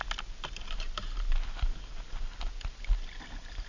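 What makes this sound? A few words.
fishing reel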